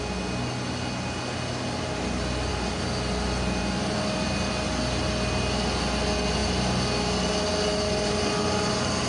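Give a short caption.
Dunham-Bush air-cooled screw heat pumps running, a steady machine hum from their screw compressors and condenser fans with several held tones over a low rumble.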